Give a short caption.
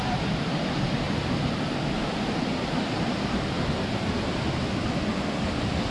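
Waterfall pouring steadily close by.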